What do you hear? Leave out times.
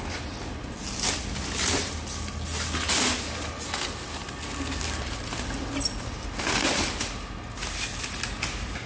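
Plastic stretch wrap film being pulled off its hand roll and wound around a steel hydraulic cylinder. The film makes irregular crackling, rustling pulls, over a steady low hum.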